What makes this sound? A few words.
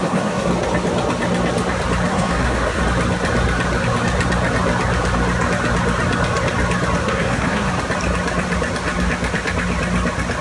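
pool pump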